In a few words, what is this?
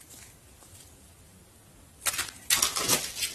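plastic bag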